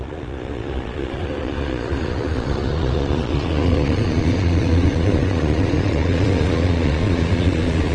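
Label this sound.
freight train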